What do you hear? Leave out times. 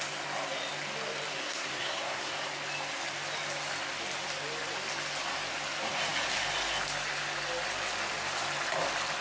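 Meatballs in tomato sauce simmering and sizzling in a frying pan over a gas flame, a steady hiss.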